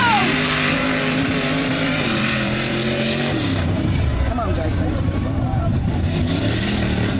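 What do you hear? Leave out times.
Mud-racing trucks' engines revving hard as they launch and race through dirt and mud, the pitch climbing and falling with the throttle.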